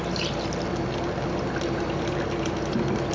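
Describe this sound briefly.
Liquid pouring and trickling through a cloth filter into a plastic backpack sprayer tank. It drains slowly because fish emulsion in the mix is clogging the cloth.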